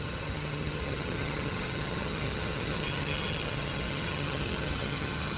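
Maruti Suzuki WagonR petrol engine running steadily, held at high revs.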